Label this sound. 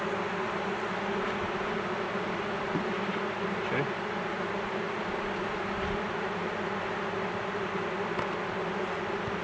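honeybees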